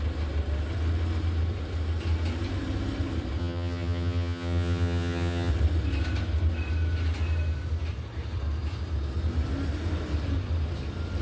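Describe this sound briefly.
Iveco Urbanway city bus heard from inside the passenger cabin while driving: a steady low rumble, with the drive note rising and falling again and again.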